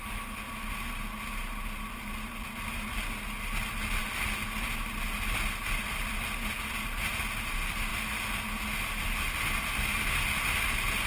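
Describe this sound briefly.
A BMW Z4 Coupé driving at road speed: steady wind rush on a microphone mounted outside the car, with tyre and engine noise underneath.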